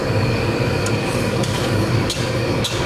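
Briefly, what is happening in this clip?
Metal spatula scraping and clanking against a steel wok as sliced bamboo shoots are stir-fried, in quick irregular knocks, over a steady hum.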